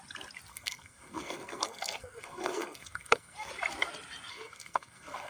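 A metal spoon stirring chicken in thick gravy in a metal cooking pot: faint wet sloshing with scrapes and small clinks against the pot, one sharper clink about halfway through.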